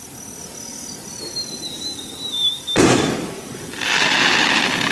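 A firework shell whistling as it climbs, the whistle falling slowly in pitch, then bursting with a sharp bang about three seconds in, followed a second later by a crackling shower.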